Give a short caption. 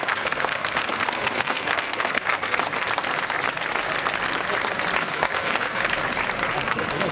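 Audience applauding: a long, steady round of clapping that breaks out just as the orchestra stops, with a few voices heard among it.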